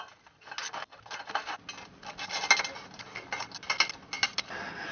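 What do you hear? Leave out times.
Metal clinks, knocks and scraping of tools and parts as the rear suspension and exhaust are unbolted under a lifted car.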